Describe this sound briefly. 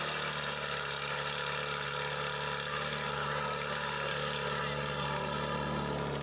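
Portable fire pump engine running at a steady fast idle.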